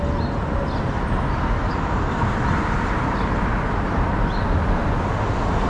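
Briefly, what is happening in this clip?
Street traffic on a wide city avenue: cars driving past one after another.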